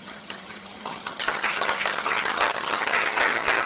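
Audience applauding: a few scattered claps that swell into full applause after about a second.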